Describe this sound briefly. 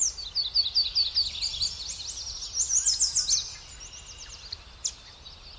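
Songbirds singing.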